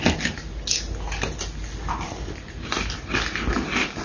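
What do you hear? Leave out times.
A Shih Tzu puppy chewing dry biscuits: a quiet, uneven run of small crunching bites.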